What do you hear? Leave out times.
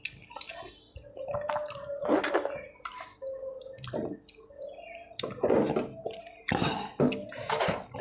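Eating by hand from a steel plate: fingers squelching and mixing wet rice and sour dal, with chewing and irregular sharp clicks and scrapes.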